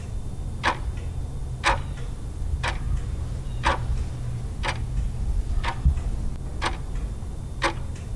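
Analog desk clock ticking once a second, over a low steady hum, with a dull low thump about five and a half seconds in.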